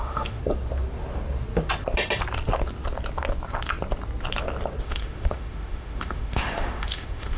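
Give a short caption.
Close-miked chewing of masala Maggi noodles, with many wet mouth clicks and smacks.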